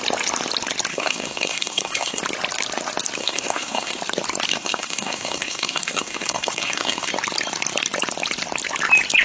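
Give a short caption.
Water pouring steadily from a small hose into a miniature concrete tank and trickling out through a pipe into a channel.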